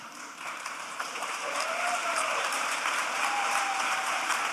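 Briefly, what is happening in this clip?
An audience applauding.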